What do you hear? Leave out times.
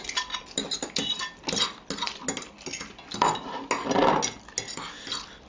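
Metal forks clinking and scraping against ceramic plates while noodles are eaten, in many quick, irregular clinks.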